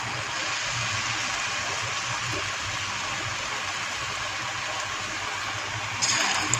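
Batter-coated snake gourd pieces deep-frying in hot oil, a steady sizzle. About six seconds in, the sizzle briefly turns louder and brighter as the pieces are stirred in the oil.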